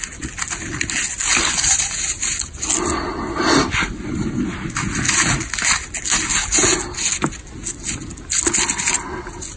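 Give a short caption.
Irregular rustling, crunching and cracking of branches and brush being handled in the woods, in scattered bursts with no steady rhythm.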